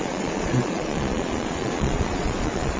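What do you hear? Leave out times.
Steady rush of a shallow river flowing over a wide stony bed, with wind buffeting the microphone.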